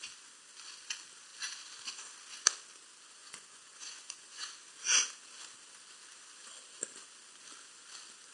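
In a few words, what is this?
footsteps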